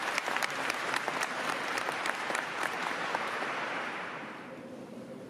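A large crowd applauding: a dense, steady clapping that dies away about four to five seconds in.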